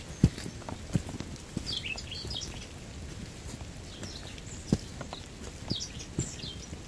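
Footsteps of someone walking on a wet, muddy dirt trail, a thud about every second or so, with birds chirping in a few short bursts between the steps.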